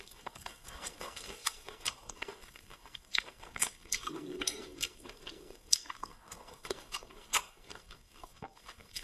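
Close-miked mouth sounds of a person biting and chewing fresh cherries: a dense run of wet clicks and smacks, with a short hum near the middle.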